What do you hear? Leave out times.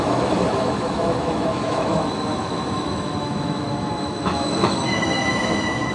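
Rhaetian Railway train on the Bernina line running away from the listener, wheels squealing in steady high tones over the rumble of the cars, fading out gradually.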